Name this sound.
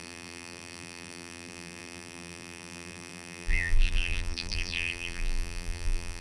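bird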